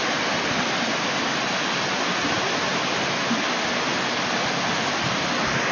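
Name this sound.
waterfall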